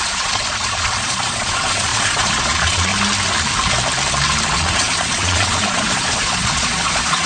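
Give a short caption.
Water from a DIY submersible pump's outlet pipe pouring out in a steady, strong stream.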